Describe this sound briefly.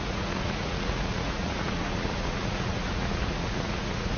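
Steady hiss from an old film soundtrack, with a low steady hum beneath it and no other sound.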